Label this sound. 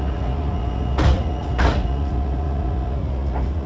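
bus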